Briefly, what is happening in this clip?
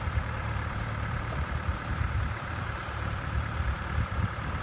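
CAT E120B hydraulic excavator's diesel engine running steadily as it digs.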